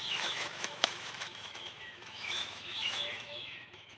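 Dry grass rustling and crackling as a knife blade is worked through it to dig out a mushroom, with one sharp click about a second in.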